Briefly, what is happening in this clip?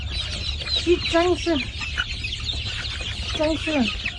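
A brood of young chicks peeping continuously, a dense chorus of short high-pitched cheeps, as they crowd round a feeder.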